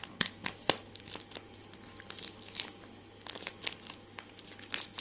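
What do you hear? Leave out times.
Handmade paper blind-bag packets, covered in clear tape, being cut, torn and handled: irregular bursts of paper and tape crinkling and tearing, with quieter stretches in between.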